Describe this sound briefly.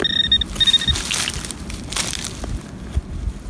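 Garrett handheld pinpointer beeping down in a dug hole.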